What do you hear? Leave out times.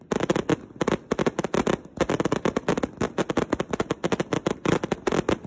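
Several 500-gram consumer firework cakes firing together.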